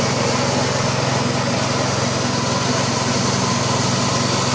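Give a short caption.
6N40 rice huller running steadily under load, driven by a small 7 HP petrol engine, as it husks and mills paddy into white rice: a constant engine drone with a dense mechanical hiss over it.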